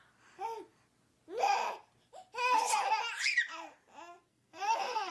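A baby laughing and squealing in several short bursts with pauses between, the longest near the middle. The laughter is her reaction to fake sneezes.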